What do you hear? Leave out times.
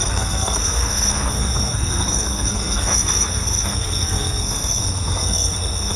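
Night insects such as crickets chirring steadily in several high pitches at once, over a steady low rumble.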